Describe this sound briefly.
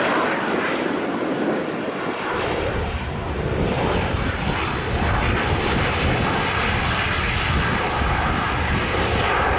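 Jet airliner engines running: a steady rushing noise.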